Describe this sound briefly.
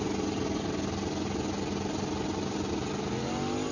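Drag-racing car engine accelerating hard, its pitch climbing, holding fairly steady.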